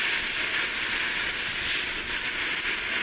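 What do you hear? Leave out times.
Plasma cutting torch on a profile cutting machine cutting steel plate: a steady, loud hiss from the air plasma arc.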